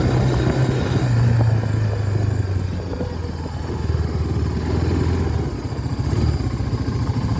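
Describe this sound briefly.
Four-wheeler (ATV) engine running steadily while riding.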